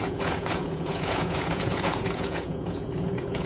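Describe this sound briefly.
Plastic zip-top bag crinkling and crackling as raw chicken pieces and a dry seasoned coating are handled and shaken inside it, with a steady low hum underneath.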